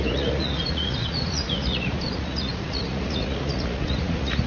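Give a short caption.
Small songbirds chirping and twittering over a steady low outdoor hum.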